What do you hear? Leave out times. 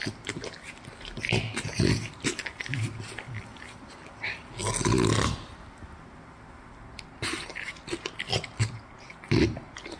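French bulldog snuffling and smacking its mouth close up.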